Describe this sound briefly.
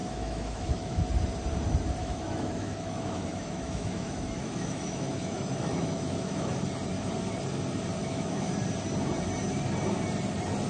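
Ore separating machine running steadily, a constant mechanical hum with a whine held at one pitch.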